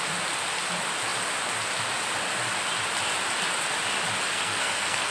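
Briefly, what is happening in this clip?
Heavy rain pouring onto a road already covered in water, a steady, even hiss of countless drops splashing into the flooding surface.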